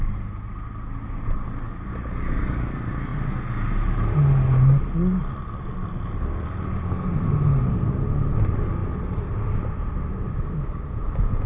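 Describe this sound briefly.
Motorcycle riding on a wet road, picked up by a helmet-mounted action camera: the engine runs with steady wind and road noise.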